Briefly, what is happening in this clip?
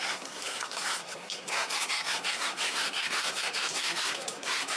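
Hand scrubbing and sanding of a sandal sole with a wire brush and sandpaper.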